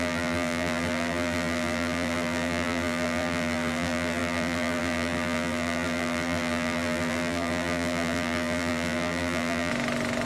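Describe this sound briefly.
A steady, unchanging mechanical drone: a low hum and a higher whine over a constant rumbling noise.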